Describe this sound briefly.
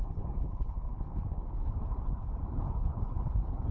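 Vehicle driving steadily along a road: a continuous low rumble of tyre, wind and engine noise, with a faint steady whine.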